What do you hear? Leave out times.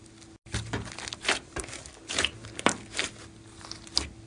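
Hands kneading, squeezing and stretching a large mass of thick slime: irregular squishes and quick crackling pops, in short clusters with quieter gaps between.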